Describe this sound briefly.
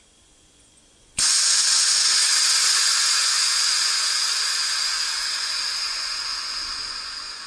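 A small air compressor's motor hums steadily.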